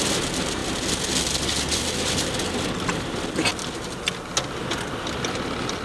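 Steady rushing noise with a low rumble, heard from inside a vehicle, with scattered light ticks through it.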